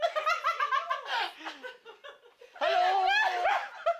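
Several women laughing and exclaiming: quick, high-pitched bursts of laughter, then a longer high voice about three seconds in.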